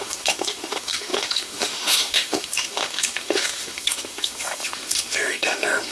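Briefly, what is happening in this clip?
Close-miked eating of sauce-covered chicken wings: chewing, biting meat off the bone, sucking the bone and lip smacks, with many sharp wet clicks throughout.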